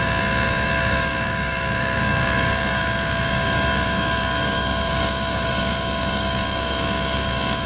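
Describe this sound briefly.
A small circulating pump and an ultrasonic transducer running in a water tank full of rising bubbles: a steady hum with several high whining tones over a hiss.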